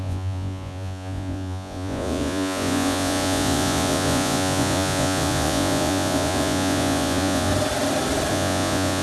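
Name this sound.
car wash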